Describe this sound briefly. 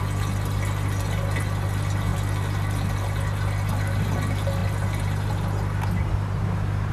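Liquid running from a hose into the filler opening of a 1937 Petter M type stationary engine, filling its tank, over a steady low hum.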